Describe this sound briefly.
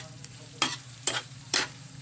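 Metal spatula scraping and knocking against a wok as fish cooked paksiw-style is stirred in its vinegar and soy sauce, with a faint sizzle underneath.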